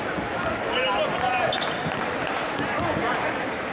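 Basketball gym sound: crowd chatter and voices over a steady noisy bed, with scattered sharp knocks of a ball bouncing on the court.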